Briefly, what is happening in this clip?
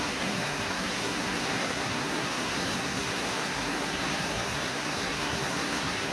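Steady rush of Brooks Falls: the river pouring over the falls' lip and churning into whitewater, an even, unbroken roar of water.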